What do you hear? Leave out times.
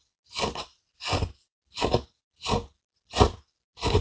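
Wooden pestle crushing dry ground food in a wooden mortar.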